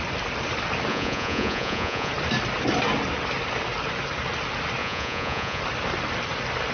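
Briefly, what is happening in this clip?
Battered chicken thigh pieces deep-frying in a large wok of hot oil: a dense, steady crackling sizzle like rain, over a low steady hum.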